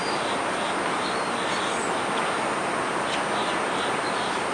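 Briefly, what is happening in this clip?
Outdoor morning ambience: a steady, even background rush, with birds calling over it in repeated quick runs of short, high notes.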